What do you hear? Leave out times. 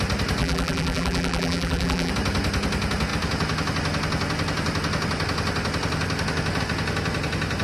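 Small diesel engine of a cable-winch yarder running steadily with a rapid, even knocking beat. It is driving the wire-rope winch drum.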